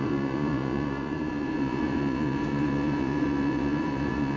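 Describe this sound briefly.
Airbus A320-family jet in flight, heard inside the cabin: a steady engine drone and airflow noise carrying several steady humming tones.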